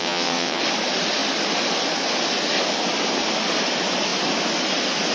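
A shallow, rocky river rushing over boulders and small cascades: a steady, even rush of water.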